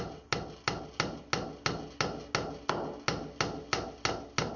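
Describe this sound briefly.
Hammer driving nails into wood. A few scattered blows come first.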